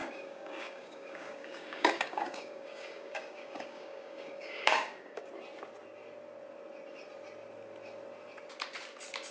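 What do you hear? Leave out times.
Metal clinks, scrapes and knocks of hand tools and wheel parts: a flat-head screwdriver prying a mini bike tire's bead off its steel rim, and bolts and parts set down on concrete. The sounds come as scattered single clicks over a faint steady hum.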